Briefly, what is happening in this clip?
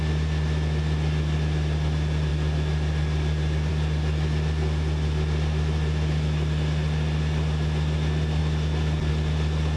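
Single-engine light aircraft's piston engine and propeller heard from inside the cockpit, running steadily at about 2,300 rpm in flight with an even, unchanging hum.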